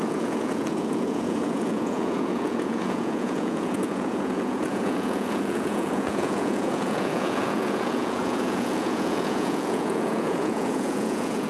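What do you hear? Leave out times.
Go-kart being driven steadily around an indoor track, running at an even level with no change in speed.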